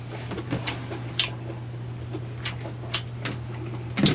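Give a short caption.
Eating by hand at close range: irregular wet chewing and lip-smacking clicks as rice and dried fish are eaten, with fingers scooping food off a banana leaf, over a steady low hum.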